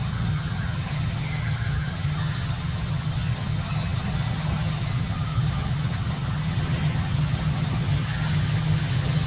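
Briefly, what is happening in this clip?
Insects droning steadily at one high pitch, over a low steady rumble.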